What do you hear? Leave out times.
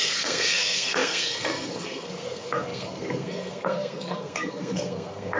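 Masala, fried until its oil has separated, sizzling in a nonstick frying pan while a spoon stirs it and turns boiled eggs, with scattered clicks and scrapes of the spoon against the pan.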